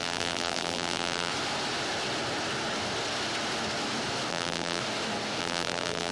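Cameco two-row whole-stalk sugar cane harvester's diesel engine and machinery running steadily and loudly under load while cutting and gathering cane.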